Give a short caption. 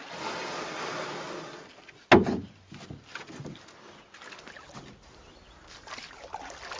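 Water rushing and sloshing along a small sailboat's hull under way.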